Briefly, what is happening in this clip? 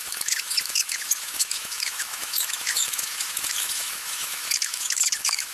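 Plastic bags and packaging crinkling and rustling in quick, irregular crackles as frozen food packs are handled.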